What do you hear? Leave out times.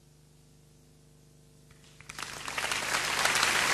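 The band's last sustained note fades out.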